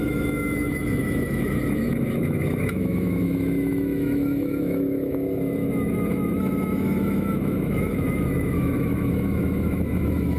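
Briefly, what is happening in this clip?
Vintage modified race car's engine heard loud from inside the cockpit at racing speed, its pitch rising and falling several times as the car accelerates and lifts around the oval.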